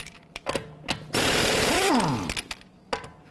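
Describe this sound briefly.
Air impact wrench loosening and spinning off wheel lug nuts.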